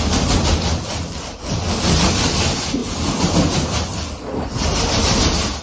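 An 18-inch paint roller on an extension pole rolling wet paint onto a wall, a soft sticky rubbing that swells and fades with each long up-and-down stroke and briefly dips as the stroke turns.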